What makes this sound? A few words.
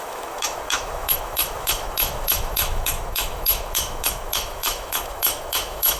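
hammer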